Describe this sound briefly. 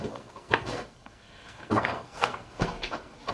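Irregular crunching footsteps and scuffs on a rocky mine floor.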